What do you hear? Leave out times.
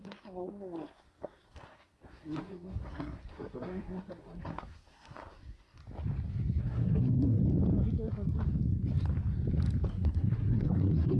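Footsteps on loose stones and gravel along a rocky trail, a steady run of short crunches with some faint talk.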